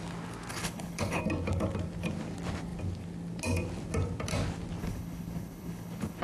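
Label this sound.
table saw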